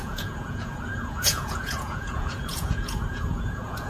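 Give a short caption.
An emergency vehicle's siren in rapid yelp mode.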